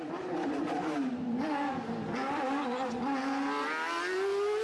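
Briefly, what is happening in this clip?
Fiat 600 racing prototype with a Suzuki engine, revving high and hard, its pitch climbing and dropping again and again as it is driven through a cone slalom, with brief breaks where the driver lifts off.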